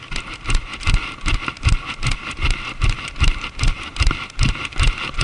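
Running footfalls of a jogger on a paved road, with the camera he carries jolting at each stride: a steady rhythm of heavy thumps about two and a half a second, cutting off abruptly near the end.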